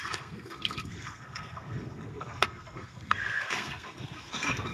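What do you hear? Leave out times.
Wind buffeting the microphone over open water, with scattered splashes and knocks as fishermen haul a wet fishing net up onto a raft by hand.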